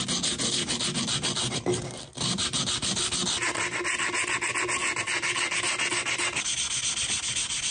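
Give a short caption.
Hand scrubbing and sanding of an old sheet-metal oil can with an abrasive pad and sandpaper, in fast, even rubbing strokes.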